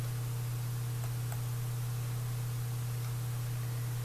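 Steady low electrical hum with a background hiss.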